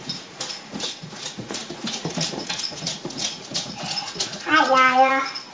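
A small dog's claws clicking on a hardwood floor as it walks: quick, irregular light taps. A brief voice sounds about four and a half seconds in.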